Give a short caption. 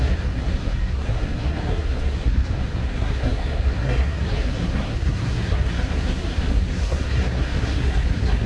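Train passing by: a steady, heavy rumble with most of its energy low down.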